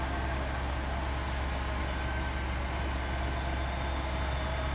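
Heavy engine running steadily at idle: a constant low drone.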